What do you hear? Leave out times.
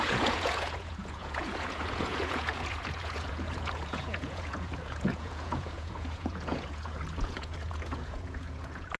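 Kayak paddling on calm sea water.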